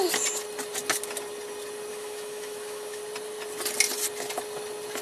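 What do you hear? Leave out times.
Scattered light clicks and clinks of gloved hands and tools working in a car's engine bay, over a faint steady hum.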